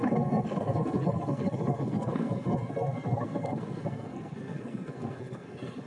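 Wind rushing and buffeting over the microphone of a moving motorbike, with the bike's engine running underneath. The rush grows steadily quieter through the second half.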